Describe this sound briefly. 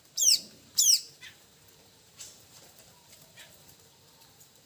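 Male greater green leafbird (cucak ijo) singing.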